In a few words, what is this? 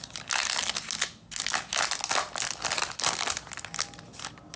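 card wrapper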